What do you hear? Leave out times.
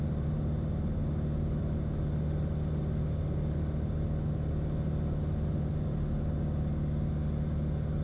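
Steady drone of a single-engine light aircraft's piston engine and propeller, heard inside the cockpit, holding one even pitch throughout.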